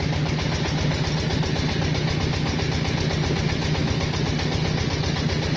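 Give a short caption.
Diesel engine running steadily under load, driving a clay brick extruder and its cutter and conveyor, with a fast, even firing rhythm and machine clatter.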